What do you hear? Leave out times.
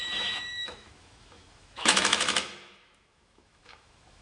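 Hand ratchet clicking in a series of short, rapid runs, with a faint high metallic ring in the first few, as fittings on the air cleaner are worked.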